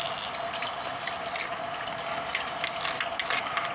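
Steady background hiss with a faint steady hum, and a few small clicks from hand handling of the parts about two and a half and three and a half seconds in.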